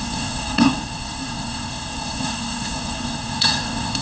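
Two short, light clicks, about three seconds apart, as a plastic oil bottle is handled and set down beside a rotary vane vacuum pump after topping up its oil. Quiet room between them.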